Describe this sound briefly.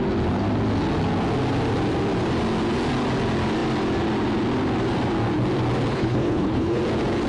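Several limited late model dirt-track race cars' V8 engines running hard at racing speed. Many loud engine notes overlap, each rising and falling in pitch as the cars pass through the turns.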